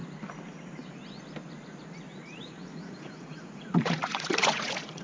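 Smallmouth bass splashing at the water's surface beside the canoe: a loud burst of splashing about a second long, some three and a half seconds in, over faint high rising chirps.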